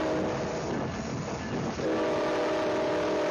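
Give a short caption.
Diesel locomotive's multi-chime air horn sounding three blasts for a road crossing, the last the longest, over a constant rushing noise.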